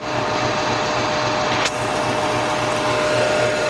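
Diesel locomotive engine idling at a standstill: a steady, pulsing low throb with a constant whine over it.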